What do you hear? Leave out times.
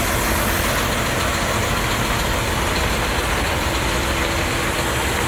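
Large truck diesel engine, the MAN TGA 33.480's straight-six, idling steadily with a low rumble.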